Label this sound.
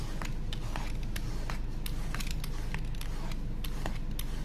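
knife scraping fabric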